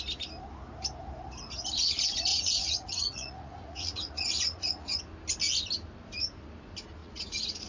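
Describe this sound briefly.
A mixed flock of caged Fischer's and masked lovebirds chirping.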